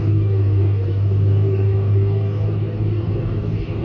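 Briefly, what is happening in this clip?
John Deere 6150R tractor and Kongskilde 1260 trailed forage harvester working at full load while chopping grass, heard from inside the tractor cab. A steady low drone swells and eases slightly as the load changes.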